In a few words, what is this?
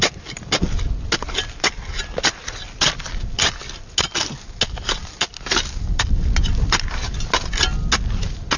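digging tool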